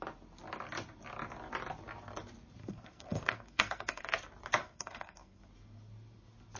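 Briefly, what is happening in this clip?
A cat's claws and fur scratching, scraping and clicking on the hard surface of a dry bathtub as it shifts about, rolls and paws, in irregular clusters of small sounds.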